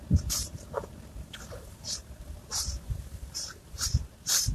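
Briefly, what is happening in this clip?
A man breathing hard through push-ups.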